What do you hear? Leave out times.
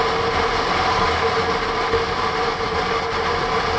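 Honda NC750S DCT motorcycle's parallel-twin engine and drivetrain running at a steady pitch while cruising, heard from an onboard camera with wind rush.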